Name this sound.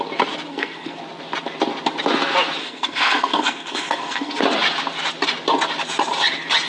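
tennis rally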